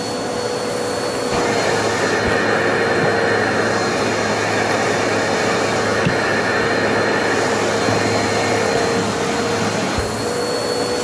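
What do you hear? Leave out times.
Vacuum cleaner running steadily, drawing through a hose fitted with a red plastic cup that is pressed against carpet.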